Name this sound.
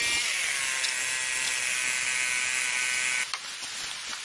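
power tool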